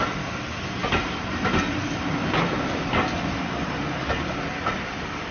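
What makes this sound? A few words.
steam train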